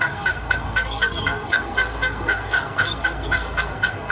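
Hens clucking in an even, repeated rhythm of about four clucks a second, the noise hens make when they are trying to lay eggs.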